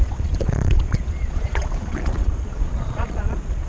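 Water sloshing and splashing around a small boat being pushed across a shallow river, with a few short sharp splashes. Wind rumbles on the microphone.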